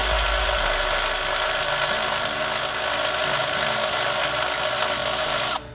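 Milwaukee cordless electric ratchet running steadily, spinning a valve cover bolt loose on a 5.9 Cummins diesel. It stops for a moment near the end, then runs again briefly.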